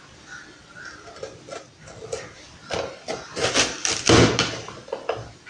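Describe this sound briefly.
Plastic press-down vegetable chopper dicing yellow bell pepper: the lid is slammed down to force the pieces through the blade grid.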